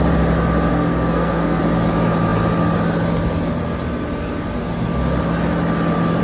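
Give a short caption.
Trane XR central air conditioner's outdoor condensing unit running.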